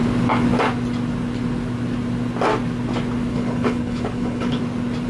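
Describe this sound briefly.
A few short, sharp clicks and knocks of game miniatures being handled and set down on a table.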